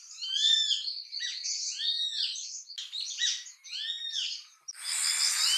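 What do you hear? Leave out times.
A run of raptor calls. For most of it, grey-faced buzzards call over and over with a shrill, strident, arching note.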